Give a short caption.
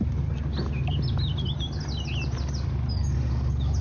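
Wild birds at a lakeside.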